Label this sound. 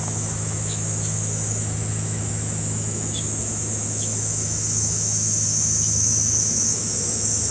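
cat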